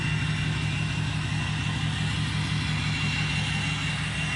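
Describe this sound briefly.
A 2010 Ram pickup's engine idling steadily, with a thin high whine that comes and goes over it.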